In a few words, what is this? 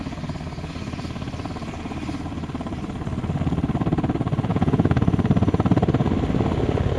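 helicopter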